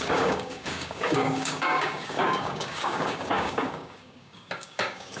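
A bull shifting in a steel treatment crush: a run of metal clanks and knocks as it moves against the frame, with two sharp knocks near the end.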